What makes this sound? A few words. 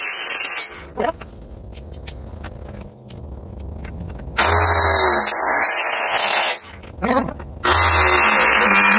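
circular saw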